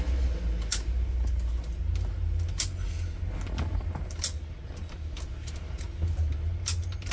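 Car engine idling with a steady low hum, while the key in the freshly repaired ignition lock cylinder is worked and tugged, giving about five sharp clicks and key jingles; the key now stays put in the cylinder.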